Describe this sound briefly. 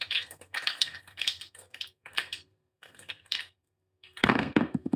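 Small plastic poster-paint jars and their screw caps clacking and rattling against each other as they are jumbled in cupped hands, in bursts of rapid clicks.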